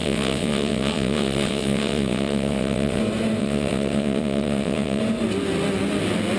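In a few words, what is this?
motocross bikes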